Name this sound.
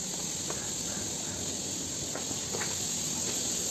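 footsteps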